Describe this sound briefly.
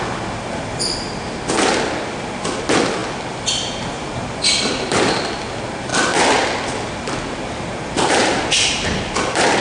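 Squash ball being hit back and forth.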